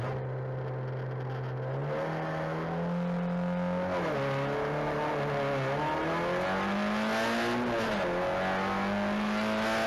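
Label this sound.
car engine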